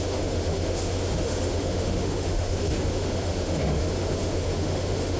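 Steady low rumble and hum of room noise, with a faint click about two and a half seconds in and a short dull thump about three and a half seconds in.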